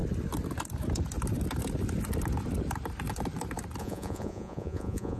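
Freshly caught tamban flapping in a cooler box, a quick, irregular run of sharp taps against its sides. Heavy wind buffeting rumbles on the microphone underneath.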